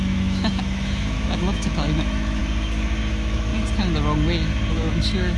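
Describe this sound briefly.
Steady low hum of a running engine from site machinery, with voices talking in the background at times.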